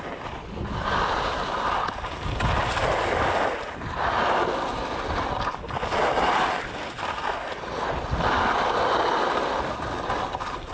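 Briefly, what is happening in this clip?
Skis scraping and carving over groomed snow through a run of turns.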